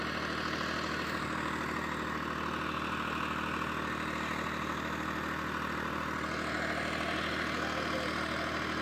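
Swaraj 834 XM tractor's three-cylinder diesel engine running steadily under load as the tractor strains against a loaded trolley stuck in sand, its front wheels lifted. The engine gets slightly louder about six and a half seconds in.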